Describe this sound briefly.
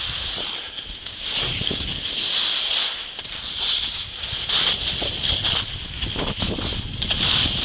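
Skis hissing and scraping over packed snow during a downhill run.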